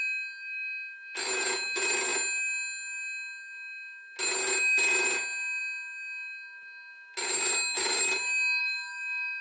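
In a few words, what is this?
telephone bell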